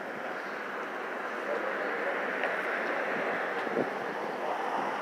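Street traffic noise: a steady hiss of passing traffic that swells gently through the middle and eases off, as if a vehicle goes by.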